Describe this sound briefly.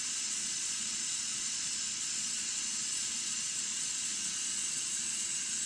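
Steady hiss with a faint low hum from a running Disco DAD3350 dicing saw.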